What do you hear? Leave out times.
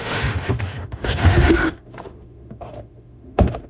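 Cardboard toy box being handled and opened by hand.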